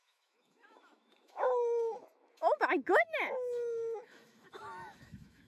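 A dog giving howl-like vocal calls: a held note about one and a half seconds in, then a wavering call that settles into another long held note, with fainter calls after.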